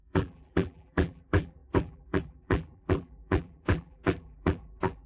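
Hammer tapping a glued wooden dowel down into a hole in a chair leg to seat it for a tight fit: a steady run of about a dozen taps, roughly two and a half a second, starting about half a second in.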